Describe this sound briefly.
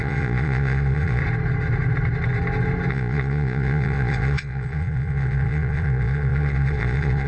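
Polaris RZR side-by-side's engine running steadily at speed, heard from inside the cab.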